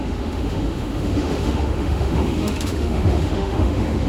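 Kawasaki R142A New York subway car giving a steady, loud low rumble.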